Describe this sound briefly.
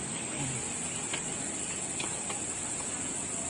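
Steady high-pitched drone of insects chirring in the surrounding vegetation.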